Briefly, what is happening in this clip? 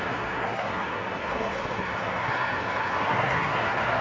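Steady traffic noise from cars passing through a busy city intersection.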